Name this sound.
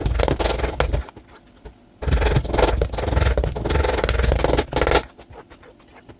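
spatula mashing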